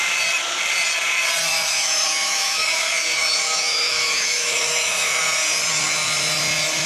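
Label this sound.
angle grinder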